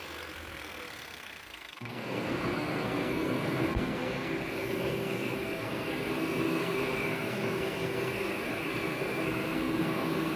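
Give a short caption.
Workhorse vacuum cleaner running steadily over carpet.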